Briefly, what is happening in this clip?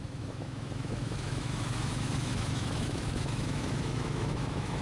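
Motorbike engine pulling a tuk tuk, running steadily at cruising speed, with the hum of the surrounding motorbike traffic.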